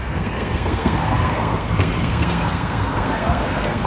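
Street ambience: car traffic running along the road with a steady low rumble, and people's voices nearby, clearest in the second half.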